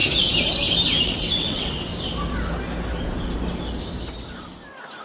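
Small songbirds chirping and singing in a busy, rapid chatter that fades away over the last few seconds.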